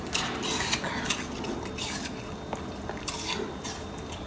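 Bernese mountain dog puppy crunching and chewing a piece of apple: a run of crisp crunches in the first two seconds, then a few more about three seconds in.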